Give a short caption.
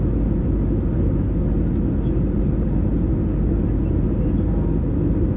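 Steady cabin noise of an easyJet Airbus A320-family jet in descent, heard inside the cabin over the wing: a constant deep rumble of the engines and the air rushing past the fuselage.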